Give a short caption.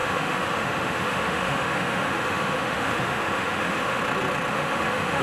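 Large Heli diesel forklift's engine running steadily at idle.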